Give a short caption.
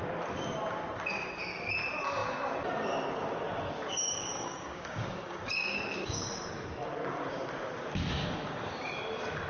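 Table tennis ball clicking off bats and table in irregular rallies, with a steady babble of voices and occasional low thumps, echoing in a large sports hall.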